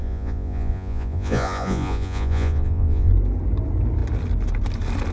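Car's engine and road rumble heard inside the cabin as the car moves off slowly to park. About one and a half seconds in comes a brief rustle with a short squeak that rises and falls in pitch.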